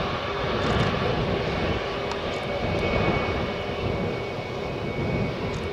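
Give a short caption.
Airbus A320's IAE V2500 turbofans at takeoff thrust during the takeoff roll.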